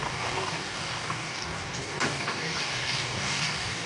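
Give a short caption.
Banana slices sizzling in hot oil in a wok, a steady frying hiss with a few sharp pops and crackles scattered through it.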